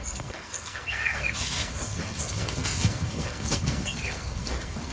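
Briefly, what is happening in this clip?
Aerosol can of party snow spray hissing in five short bursts.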